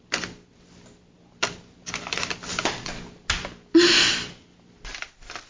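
Close-up eating of a protein bar: irregular crisp clicks and crunches, with one short breathy burst about three and a half seconds in.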